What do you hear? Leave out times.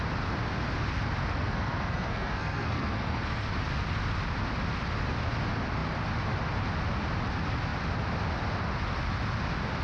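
Steady rush of airflow over a wing-mounted camera, mixed with the low drone of the Cessna 140A's engine and propeller in flight.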